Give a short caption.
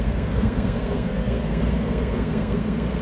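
A steady low rumble of background noise, with nothing sudden or pitched in it.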